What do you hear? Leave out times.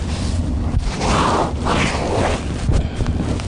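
A vibrating massage device hums steadily and low throughout a chiropractic Y-strap neck-pull adjustment.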